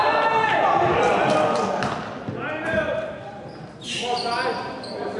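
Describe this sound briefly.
A basketball bouncing on a hardwood gym floor amid players' voices and shouts that echo around a large gym.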